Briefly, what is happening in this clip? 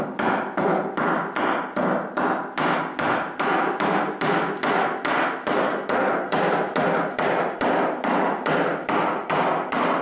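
Hand axe hewing the edge of a wooden clinker boat plank on a chopping block.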